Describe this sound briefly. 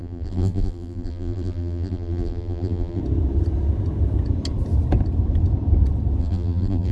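Low engine and road rumble heard inside a car's cabin.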